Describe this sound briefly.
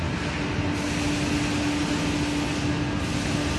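1988 Aschersleben guideway grinding machine running, its grinding head working along a machine bed's guideways. It makes a steady hum with a constant tone under a shifting hiss of grinding.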